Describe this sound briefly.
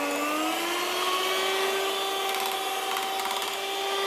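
Electric mixer with whisk beaters whipping mashed potatoes with milk.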